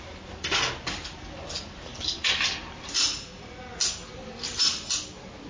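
A run of sharp metallic clicks and clacks, about nine over four seconds, from a rifle and magazines being handled and set down on a wooden bench.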